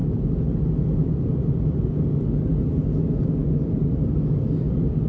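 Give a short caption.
Steady in-flight cabin noise of an Airbus A321neo with CFM LEAP-1A turbofans: a constant low rumble of engine and airflow noise with a steady hum, unchanging throughout.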